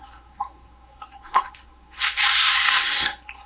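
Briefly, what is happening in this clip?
Close-miked wet mouth sounds from a Shiba Inu licking its lips: scattered clicks and smacks.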